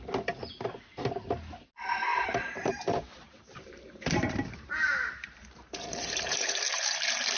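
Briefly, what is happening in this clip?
Boiled eggs clacking and knocking against a metal pot and each other as they are lifted out one by one.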